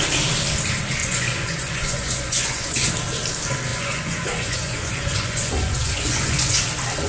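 Water tap running into a bathroom sink while hands scoop and splash water onto a face to rinse off soap, with a few brief splashes standing out over the steady flow.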